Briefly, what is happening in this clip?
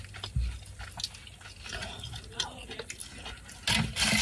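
Close-miked chewing of a Chipotle burrito: scattered soft mouth clicks and smacks.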